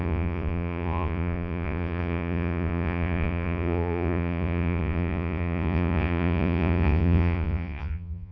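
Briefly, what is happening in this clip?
Seawater sloshing and lapping around an action camera held at the surface, with wind on the microphone.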